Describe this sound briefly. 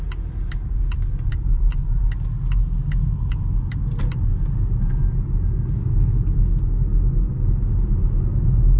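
Road and tyre rumble inside the cabin of a Volvo C40 Recharge, a fully electric car with no engine note, while driving.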